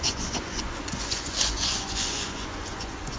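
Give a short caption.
Pen nib scratching across paper as cursive words are written: many short strokes and ticks.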